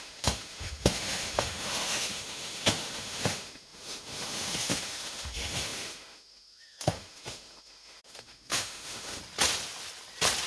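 Weeds and leafy undergrowth rustling and snapping as they are pulled out by hand, in irregular bursts with sharp cracks of breaking stems, pausing briefly a little past halfway.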